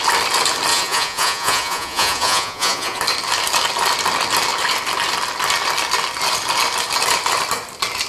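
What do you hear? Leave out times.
Bar spoon stirring ice cubes in a glass mixing glass.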